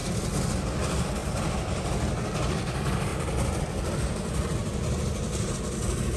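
Train cars rolling along the rails: a steady low rumble with rattling and clatter.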